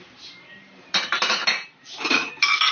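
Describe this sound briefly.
Ceramic plates clinking and clattering against one another as they are set down and stacked on a table, in a string of short clatters with a brief ring.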